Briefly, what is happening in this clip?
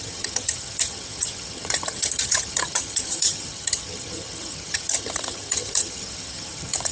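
Small screwdriver turning the battery-cover screw on a plastic Trackmaster Hyper Glow Ashima toy engine, with fingers handling the toy: faint, irregular clicks and ticks.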